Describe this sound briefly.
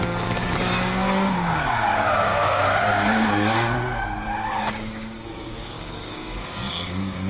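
Race car engine heard from inside the cabin under load, its pitch climbing steadily.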